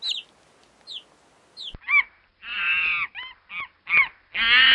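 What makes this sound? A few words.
animals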